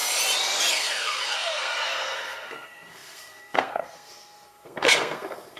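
DeWalt compound miter saw starting up and cutting through crown molding for about a second, then its blade spinning down with a falling whine after the trigger is released. Two short knocks follow later.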